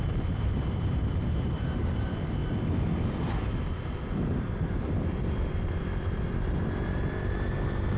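Motorcycle riding at road speed, heard from a rider-worn camera: a steady wind rush on the microphone over the engine's drone, with the engine note coming through more clearly in the second half. A brief knock sounds a little under three and a half seconds in.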